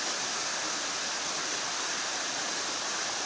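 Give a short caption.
Small waterfall splashing down a rock face into a woodland stream: a steady, even rush of falling water.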